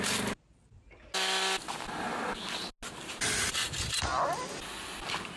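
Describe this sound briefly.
Short bits of outdoor work sound cut one after another.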